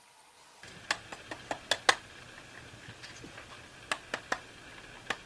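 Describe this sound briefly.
Plastic housing halves of a clamp-on current probe clicking and knocking against each other in short runs as they are handled and shaken. No rattle from the sought loose part comes with them: opened, the probe no longer rattles.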